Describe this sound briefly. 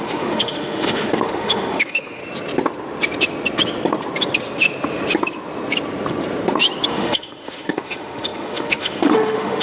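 A long tennis rally.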